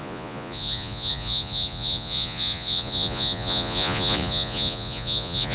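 Insects shrilling in a steady high-pitched drone with a faint regular pulse about three times a second, starting abruptly about a second in.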